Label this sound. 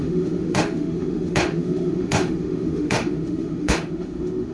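hammer on anvil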